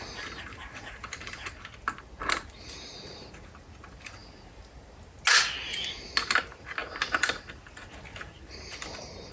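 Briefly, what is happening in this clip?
Ratchet wrench with a 13 mm socket clicking in quick runs as the two bottom bolts holding an oil cooler to its housing are backed out.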